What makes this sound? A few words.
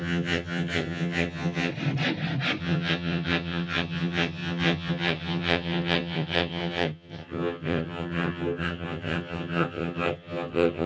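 handsaw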